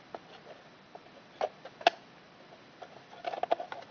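Light clicks and creaks from the plastic case of a ReefLink controller being squeezed and pried apart by hand: a few single clicks, the sharpest about two seconds in, then a quick run of clicks near the end.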